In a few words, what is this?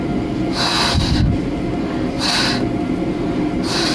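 breath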